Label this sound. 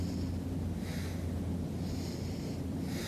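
breathing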